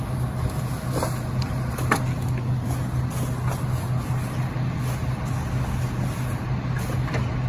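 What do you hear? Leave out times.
Rear-loader garbage truck engine running with a steady low hum, with a few scattered thumps and rustles as trash bags land in the hopper.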